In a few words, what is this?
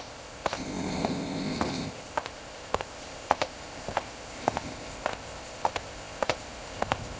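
snoring person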